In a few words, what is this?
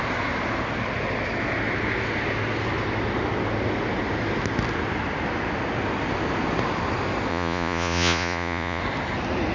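ambient noise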